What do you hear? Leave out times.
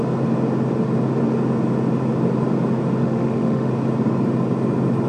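Steady in-flight drone of a Beechcraft King Air B200's two PT6A-42 turboprop engines and propellers, heard inside the cockpit: an even roar with a low hum and several fainter held higher tones.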